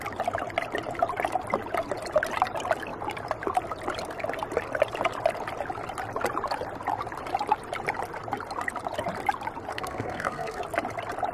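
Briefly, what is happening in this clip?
Shallow river water running in a thin sheet over rock: a steady trickle made of many small splashes.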